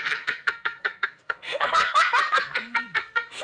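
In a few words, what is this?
laughter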